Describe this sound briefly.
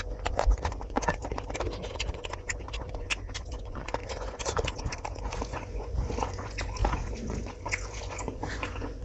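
Close-miked eating of rice and curry by hand.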